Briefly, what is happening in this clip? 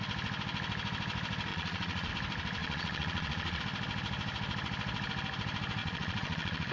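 An engine runs steadily.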